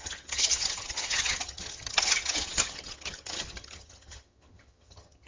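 Clear plastic wrapper of a trading-card pack crinkling as the stack of cards is pulled out of it. The dense crackling dies away about four seconds in.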